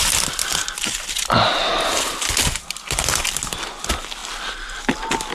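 Footsteps crunching through dry leaves and rocky ground, with irregular crunches and snaps.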